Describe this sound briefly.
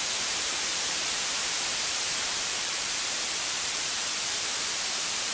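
Static hiss from an RTL-SDR dongle's demodulated receiver audio, with no station programme coming through.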